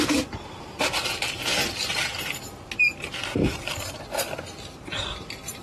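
Intermittent rustling and light clicks as jewelry pieces on their display cards are handled and picked up, with a soft knock about three and a half seconds in.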